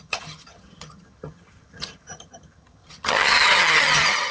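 Corded electric hand drill starting about three seconds in and running loud, its motor whine wavering in pitch as the bit bores into a piece clamped in a bench vise. Before it, only a few faint clicks and taps.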